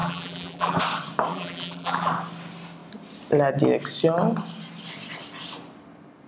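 Chalk scratching on a blackboard in a series of short strokes as a word is written out, with a brief spoken sound about three and a half seconds in.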